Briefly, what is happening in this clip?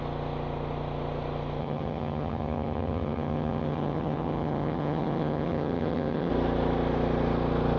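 An engine running steadily.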